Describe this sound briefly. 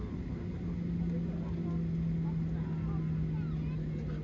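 Boeing 737-800's CFM56-7B jet engines at low taxi power, heard inside the cabin: a steady low hum with a couple of engine tones that shift slightly in pitch, over a low rumble as the airliner rolls along the taxiway and runway.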